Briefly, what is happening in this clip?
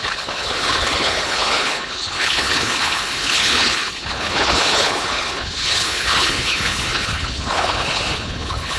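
Skis hissing and scraping over snow through a run of turns.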